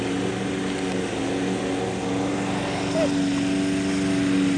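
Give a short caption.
Petrol push lawn mower engine running steadily, a constant low hum.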